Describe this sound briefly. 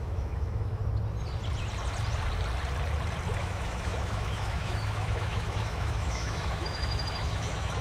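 Steady outdoor ambient noise: an even rushing hiss over a low rumble, with a few faint, short high chirps.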